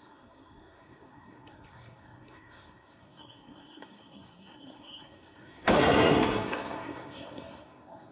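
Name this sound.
firecracker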